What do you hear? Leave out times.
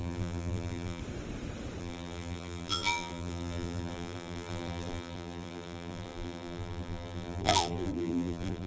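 Steady surf breaking on a sandy beach with wind. Three short ringing, chime-like sounds cut through it.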